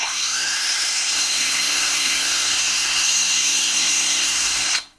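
Cordless drill spinning up over about a second, then running at a steady high whine as it bores a small hole into tape-wrapped PVC pipe, stopping abruptly near the end.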